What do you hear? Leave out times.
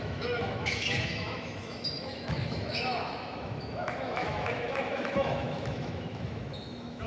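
A basketball being dribbled on a hardwood gym floor, short bounces at an uneven pace, echoing in a large gym, under indistinct voices of players and onlookers.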